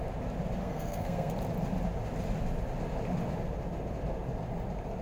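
Steady rumble of a moving passenger train, heard from inside the carriage, with a few faint clicks about a second in.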